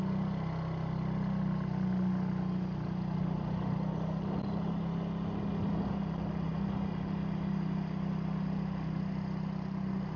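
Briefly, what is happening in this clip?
A motor vehicle's engine running at a steady speed, a loud, even low drone, with traffic noise around it.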